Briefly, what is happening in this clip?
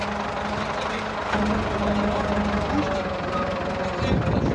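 Massey Ferguson 260 tractor's three-cylinder diesel engine running at idle.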